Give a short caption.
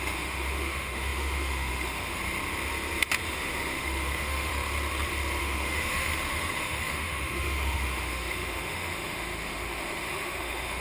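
Go-kart running at race pace, its motor pitch rising and falling with speed through the corners, under a low, pulsing wind rumble on the helmet-mounted camera.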